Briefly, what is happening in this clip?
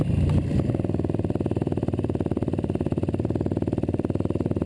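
Racing quad (ATV) engine running, heard close up from the machine itself, its pitch rising and falling with the throttle.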